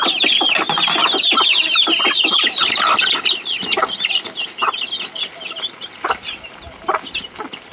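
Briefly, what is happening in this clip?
A flock of chickens: many chicks peeping with short high calls and hens clucking.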